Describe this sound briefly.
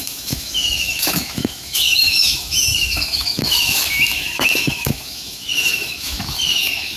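Birds chirping throughout in short, repeated falling notes, with scattered sharp knocks and rustles as fallen kokum fruits are picked from the leaf litter and dropped into a plastic tub.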